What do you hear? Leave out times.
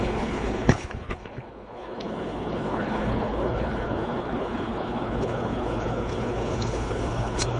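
Air-conditioning condenser running with its newly replaced fan motor: a steady fan rush over a low electrical hum.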